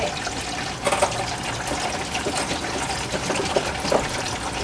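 Used engine oil pouring in a steady stream from the drain hole of a 2017 Ram 1500's oil pan into a drain pan fitted with a splash guard.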